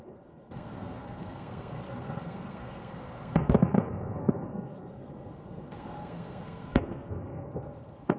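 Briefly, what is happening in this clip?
Fireworks going off.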